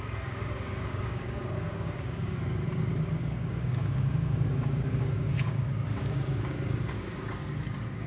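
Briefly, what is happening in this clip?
A motor vehicle passing on the road.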